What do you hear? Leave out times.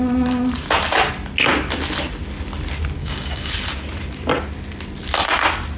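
Plastic packing wrap crinkling and rustling in irregular bursts as a wrapped crystal is unwrapped by hand.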